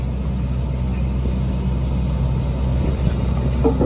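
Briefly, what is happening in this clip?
Diesel dump truck engines running steadily while a tipped bed unloads soil and rock, with scattered knocks of rocks tumbling out.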